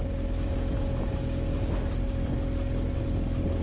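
Boat's outboard motor running steadily at low trolling speed, a constant hum with a steady whine.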